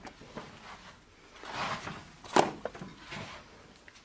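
Handling noise as the handheld camera is moved about: a soft rustle swelling about two seconds in, then a sharp knock, the loudest sound, with a smaller knock just after.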